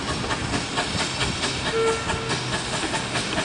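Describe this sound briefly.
Pannier tank steam locomotive running light, its exhaust beats and steam hiss growing louder as it approaches.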